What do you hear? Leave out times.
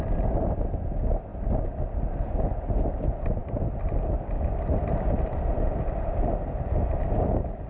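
Wind buffeting the microphone of a camera mounted on a motorcycle riding on a moving flatbed tow truck at highway speed, over the steady rumble of the truck and road.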